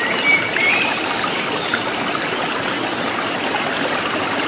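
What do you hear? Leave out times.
Steady rushing of flowing water, like a stream, with a few faint short high chirps now and then.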